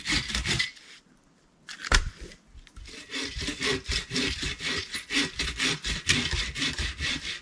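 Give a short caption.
A hand saw cutting through wood in quick, even strokes, in several runs with short pauses between them.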